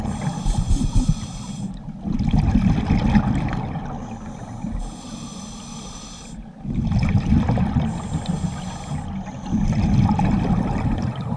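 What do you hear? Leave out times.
Scuba diver breathing through a regulator underwater.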